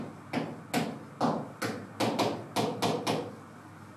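A stylus tapping and knocking on the glass of an interactive display board while handwriting: about a dozen sharp taps at an uneven pace, stopping about three and a half seconds in.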